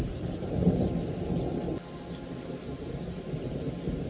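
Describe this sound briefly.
A long, deep rumble like thunder.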